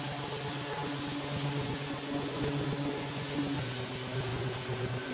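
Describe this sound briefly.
Electric random orbital sander running steadily across a plywood panel, a continuous motor hum with a hiss of abrasive on wood.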